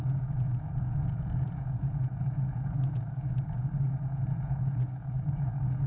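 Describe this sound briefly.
Wind rushing over a cyclist's action-camera microphone while riding, a steady loud rumble.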